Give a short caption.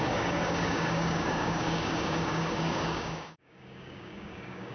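Airbus A320 jet engines running at low thrust as the airliner taxis along the runway to line up, a loud steady rumble with a low hum.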